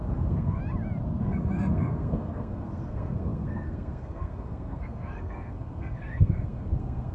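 A covey of quail foraging on the ground, giving many short, arched contact calls that overlap one another, over wind rumble on the microphone. A brief sharp knock sounds about six and a half seconds in.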